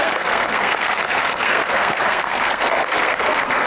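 Audience applauding, a steady dense clatter of many hands clapping.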